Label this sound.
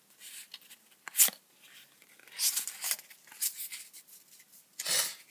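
foil wrapper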